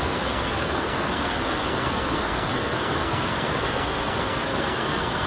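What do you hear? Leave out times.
Fast mountain stream rushing and cascading through a narrow stone-walled channel: a steady, loud rush of water.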